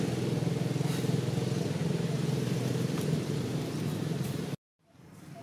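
An engine running steadily with a low hum, which cuts off suddenly near the end, leaving only faint background.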